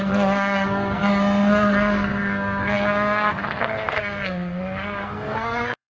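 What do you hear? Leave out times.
Citroën C2 rally car's engine driven hard on a gravel stage, revs climbing and dropping back at several gear changes, louder as it nears.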